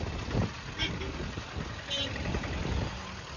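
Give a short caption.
Traffic noise from a jam of auto-rickshaws, with engines running low and steady and people's voices in the background.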